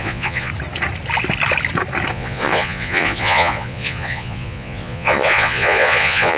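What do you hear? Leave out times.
Wet mud and shallow muddy water squelching and splashing as a knife digs into the mud and bare feet and hands work through it, in irregular bursts.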